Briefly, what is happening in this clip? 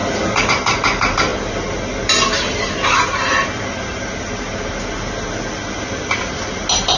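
A metal utensil taps quickly against a cooking pot in three short runs of sharp clicks.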